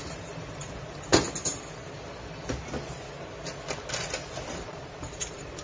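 Handling noises as a hacksaw blade is fitted into a homemade wooden reciprocating-saw holder: one sharp click or knock about a second in, then a few lighter scattered clicks, over a faint steady hum.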